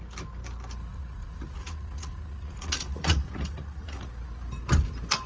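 Keys jangling and clicking in the lock of a metal-framed glass door as a key is tried and turned, with two louder knocks about three and four and a half seconds in, over a steady low rumble.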